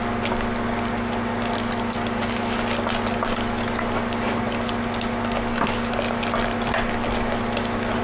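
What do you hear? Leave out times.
Silicone spatula stirring and mashing potato into cream in a stainless steel saucepan: soft wet squelching with light taps and scrapes against the pan.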